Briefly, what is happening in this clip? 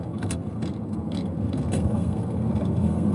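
A car driving steadily on a wet road, its engine and tyre noise heard together with wind on the outside of the car.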